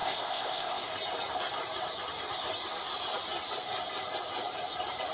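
Compressed air hissing steadily from an air hose, blowing carbon out of a stopped-up Stihl TS 350 Super concrete-saw muffler, with a small engine running steadily underneath.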